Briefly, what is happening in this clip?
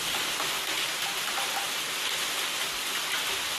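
Steady heavy rain with many sharp individual drop hits.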